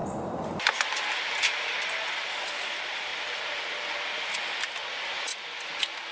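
Low room hum, then, about half a second in, a sudden change to a steady outdoor hiss with scattered sharp clicks and rustling as a cloth cover is handled and pulled off an air compressor's pump head.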